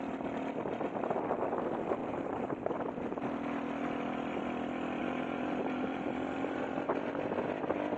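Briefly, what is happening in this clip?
Trucks on the road: steady engine drone with road noise and a low hum.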